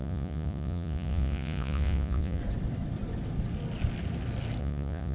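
Steady low rumble of wind on the microphone, with faint intermittent whirring from a baitcasting reel being wound in.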